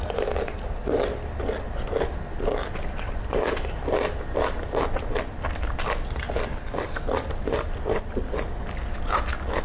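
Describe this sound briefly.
Crunchy biting and chewing of food, a dense run of crisp crackles and wet clicks throughout.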